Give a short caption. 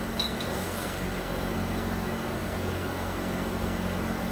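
Steady low hum of factory machinery, with sharp metallic clinks and knocks scattered through it, a few ringing briefly.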